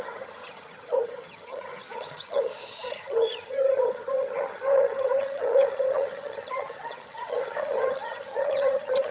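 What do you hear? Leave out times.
A pack of hunting dogs giving tongue: quick runs of short, high yelping cries with brief lulls, the cry of hounds trailing a hare on the scent.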